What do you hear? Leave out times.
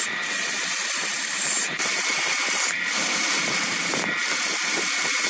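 Turning chisel cutting a large wooden blank spinning on a wood lathe: a steady scraping, shaving noise as chips fly off.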